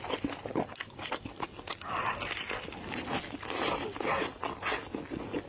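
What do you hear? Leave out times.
Close-up chewing and biting into a sauce-coated fried chicken drumstick: a dense, irregular run of crisp crackles and clicks from the breading between the teeth.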